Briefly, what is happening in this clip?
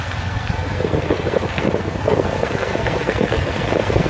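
Wind buffeting the camera's microphone with a steady low rumble.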